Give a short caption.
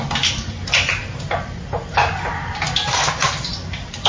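Irregular crackles and clicks from hot oil in a wok on a high gas flame, with metal tongs knocking on a metal tray.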